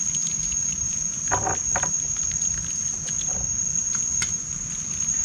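Steady high-pitched insect drone over a low background rumble, with a few faint short sounds about one and a half seconds in.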